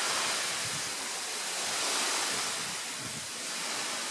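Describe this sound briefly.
Wind gusting through the leaves of a tree.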